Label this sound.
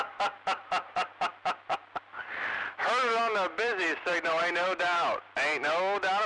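laughter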